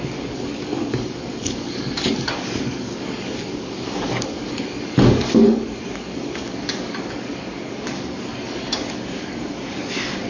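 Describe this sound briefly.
Small sheet-steel forge box, lined with ceramic fiber blanket, handled on a wooden workbench: light taps and rustling.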